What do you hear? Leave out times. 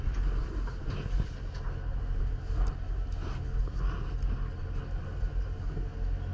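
A fishing boat's deck: a steady low engine drone with scattered rattles and knocks from the seine rope running out through a stern block.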